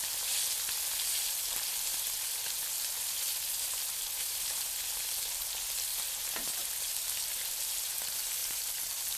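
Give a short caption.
Turmeric-coated fish pieces shallow-frying in hot oil in a metal wok, a steady sizzle.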